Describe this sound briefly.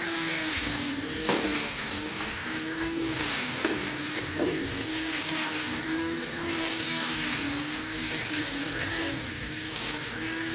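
Cordless battery-powered electric grass trimmer running, its motor whine sagging and recovering in pitch over and over as the spinning blade cuts into thick grass and weeds.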